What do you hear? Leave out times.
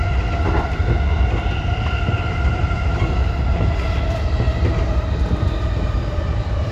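JR E233-1000 series electric train heard from the front cab: a steady multi-tone whine from the traction motors over the low rumble of the wheels on rail.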